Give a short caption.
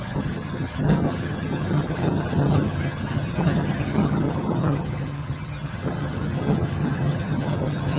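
Construction site ambience. A heavy machine's engine hums steadily at a low pitch through most of the first two-thirds, with scattered knocks and clanks.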